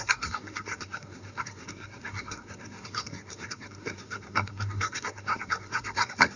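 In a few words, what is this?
scratching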